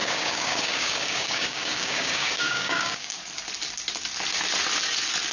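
Beaten egg sizzling loudly in hot oil in a wok, with a metal spatula scraping and clicking against the wok as it scrambles the egg.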